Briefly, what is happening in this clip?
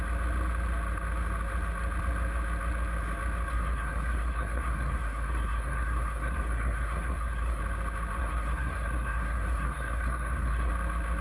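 Kawasaki ZX-6R's inline-four engine idling steadily.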